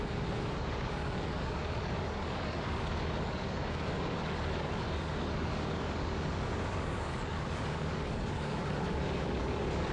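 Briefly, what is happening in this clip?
Dirt racing kart's small engine running at speed, heard from the kart itself.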